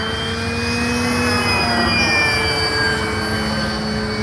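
Sunnysky X3520 brushless electric motor and 13x6.5 propeller of a foam RC airplane, a steady whine as it flies overhead. The pitch rises slightly and then drops about halfway through.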